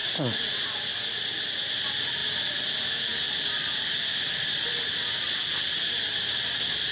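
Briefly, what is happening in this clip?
Steady high-pitched insect chorus.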